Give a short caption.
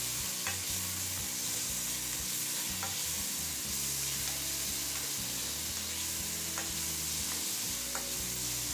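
Raw chicken pieces sizzling in a hot nonstick pan.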